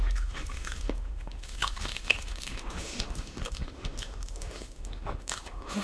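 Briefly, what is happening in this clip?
Close-miked chewing and wet mouth sounds of a person eating rice mixed with dal, with the soft squish of fingers gathering the rice. Low thumps come now and then.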